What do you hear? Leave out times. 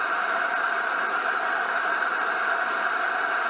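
Single burner of a homemade propane forge running at 7 psi, a steady even hiss with a faint high whistle, as it heats a steel bar toward forging temperature.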